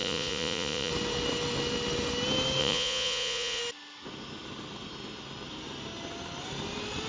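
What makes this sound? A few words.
electric fan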